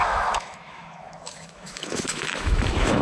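A steady hiss cuts off suddenly about half a second in. After a near-quiet pause, footsteps crunch in packed snow, starting about two seconds in and growing louder toward the end.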